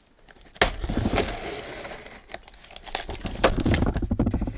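A knife slitting the packing tape on a cardboard shipping box, then the flaps being pulled apart: tearing tape and cardboard rustling and rubbing, with a sharp click about a second in and the handling getting louder near the end.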